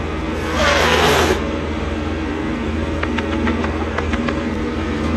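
A domestic cat gives one raspy hiss about half a second in, lasting about a second, with a falling voiced note under it: the cat's displeasure at being snuggled. A few faint ticks follow over a steady hum.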